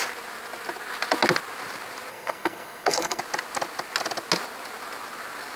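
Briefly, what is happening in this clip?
A handful of sharp knocks and clicks from a wooden beehive cover board being handled on the hive.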